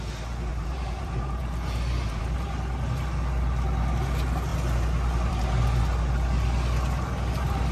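Evinrude 200 H.O. two-stroke outboard motor running steadily at low speed, pushing the boat along, with a steady low drone that grows louder over the first few seconds.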